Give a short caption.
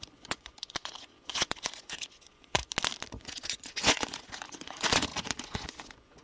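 A trading-card pack wrapper being torn open and crinkled in the hands.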